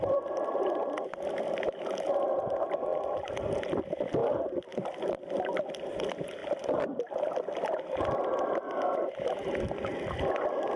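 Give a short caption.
Muffled underwater water noise picked up by a waterproof camera's built-in microphone while submerged: a steady dull sloshing and gurgling, with faint short tones coming and going.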